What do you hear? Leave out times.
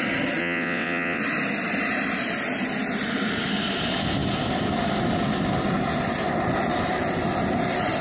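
Xicoy 90 model jet turbine running.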